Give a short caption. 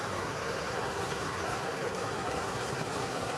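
Harvestline mobile cable yarder's engine running steadily under load as its cables haul the grapple carriage and a log along the skyline.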